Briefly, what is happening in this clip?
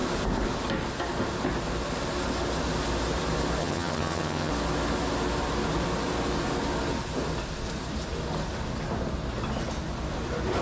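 Steady din of a commercial rack-conveyor dishwasher running, its pumps and sprays making a constant rumbling wash with a hum, and a few short clatters of metal pans and racks scattered through.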